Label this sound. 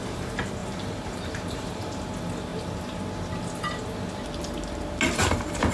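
frying pan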